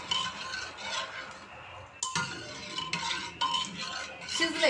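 A metal spoon stirs cooked rice and milk in a pressure cooker, scraping and clinking against the pot again and again.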